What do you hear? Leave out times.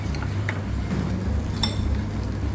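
Hakka yam abacus sizzling in a hot clay pot while a metal spoon stirs and scrapes it, with scattered clicks of the spoon against the pot. It is kept stirred so it won't stick to the hot pot.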